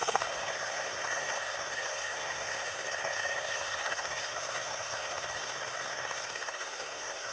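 Military helicopters' turbines and rotors running. It begins with a Ka-52's rapid rotor beat, then under half a second in changes abruptly to a steady turbine whine with rotor noise from Mi-8 helicopters, one lifting off in blown snow.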